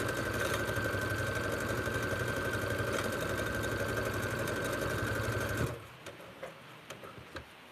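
Electric sewing machine stitching at a steady speed, a steady whine over rapid, even needle strokes, sewing a long gathering stitch down a dish towel. It stops abruptly about six seconds in, leaving only faint rustling of fabric.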